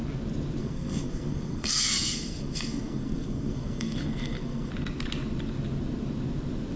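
Carbonation hissing out of a 2-litre plastic bottle of Canada Dry ginger ale as its screw cap is loosened, a loud burst of about a second. Faint clicks of the plastic cap turning follow, over a steady low hum.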